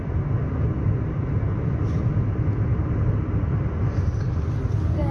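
Loud, steady rumble of road and engine noise heard from inside a moving car.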